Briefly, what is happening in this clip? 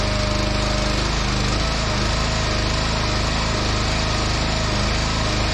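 Small gas engine of a hydraulic log splitter running steadily, its note dipping and recovering a few times as the splitter is loaded. A few faint knocks of wood are heard over it.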